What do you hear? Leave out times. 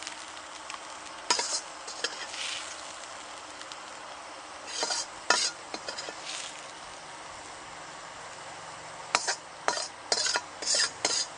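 A metal spoon scraping and scooping against a steel karahi while the fried goat brain in oil keeps up a steady sizzle. The scrapes come in short strokes.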